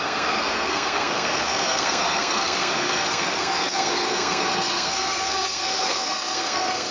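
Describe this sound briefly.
BNSF intermodal freight train rolling past on curved track: the steel wheels squeal with several high ringing tones over the rumble of the cars.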